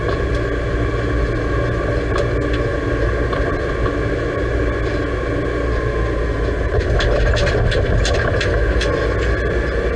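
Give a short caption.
Deutz-Fahr 5100G tractor engine running steadily under way, heard from inside the cab.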